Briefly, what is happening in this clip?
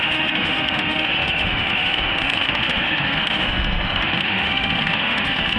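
Tractor engine running steadily under load while it drives a 3-metre power harrow working through tilled soil.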